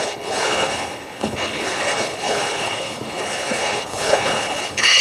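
Budget cast-iron bench plane with a coarse-ground sole being pushed along the edge of a cherry board: faint rubbing strokes, then about five seconds in a loud scraping cut with a metallic ring. The chatter is taken as a thin, poorly supported blade flexing, digging in and bouncing out of the hard wood.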